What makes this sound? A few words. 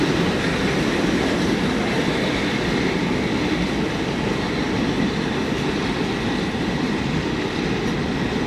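steam train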